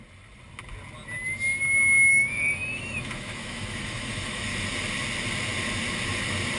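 Airflow rushing past an ASK-21 glider's canopy, building as the glider dives and gathers speed, then settling into a steady rush. A brief rising whistle sounds about one and a half seconds in.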